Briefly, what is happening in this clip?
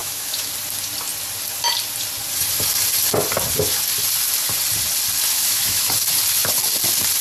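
Chopped onions and spices sizzling in oil in an aluminium karahi, stirred with a slotted wooden spatula that knocks and scrapes against the pan.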